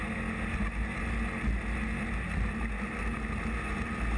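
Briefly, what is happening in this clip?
Off-road race buggy engines revving as buggies drive through the desert course.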